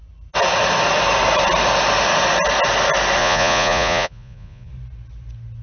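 Hair dryer switched on about half a second in, blowing steadily for nearly four seconds and then switched off abruptly, heating the engine block so the cylinder sleeve slides in.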